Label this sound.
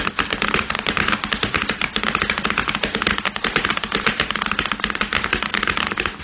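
horse hooves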